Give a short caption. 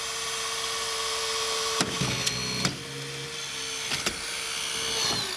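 Battery-powered hydraulic rescue spreader forcing open a car door.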